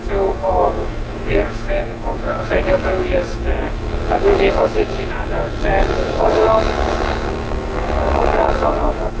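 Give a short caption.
Speedway motorcycles' 500 cc single-cylinder engines racing round the track, their pitch rising and falling as they accelerate and ease off through the bends.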